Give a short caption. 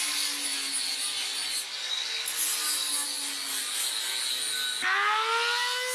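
An angle grinder grinding a metal sword guard, a steady rasping hiss.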